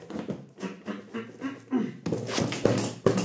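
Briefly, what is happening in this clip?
Corrugated cardboard box being wrestled open: flaps and packing tape rustling, scraping and cracking.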